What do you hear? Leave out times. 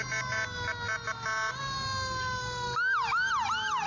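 Fire engine sirens: a long, slowly falling wail runs throughout.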